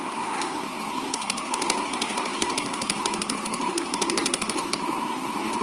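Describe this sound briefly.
Vegetable stuffing cutting machine running, its blade spinning at high speed in the steel bowl as it chops vegetables into fine granules.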